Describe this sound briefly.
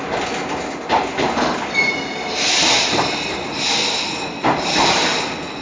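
Electric commuter train running on the rails with a steady rumble and occasional knocks from the wheels.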